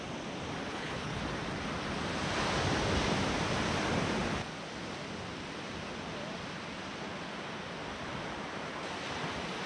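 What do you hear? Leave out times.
Surf breaking and washing up a sandy beach, with wind on the microphone.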